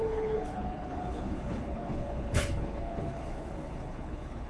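Hankyu 8300 series electric train pulling into a station, heard from inside: the Toyo GTO inverter's falling tone dies away about half a second in as the train comes to a stop, then a short air hiss comes about two seconds in, over the steady noise of the car's air conditioning.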